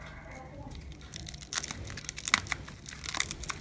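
Clear plastic wrapping film crinkling and tearing as it is pulled off a small loudspeaker by hand, in irregular crackles starting about a second in.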